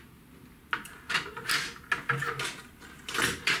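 Scattered clicks and knocks from a metal caliper and carbon feeder rods being handled on a table, the loudest cluster near the end.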